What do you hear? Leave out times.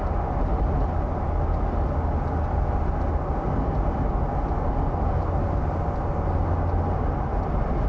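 A car driving at highway speed, with steady engine and road noise heard from inside the vehicle.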